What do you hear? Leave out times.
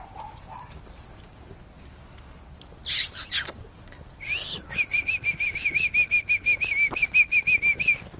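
Puppies on grass.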